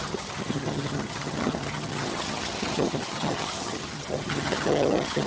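Wind buffeting the microphone of a camera carried by a skier going downhill fast: an uneven rushing roar in gusts, heavier from about four and a half seconds in.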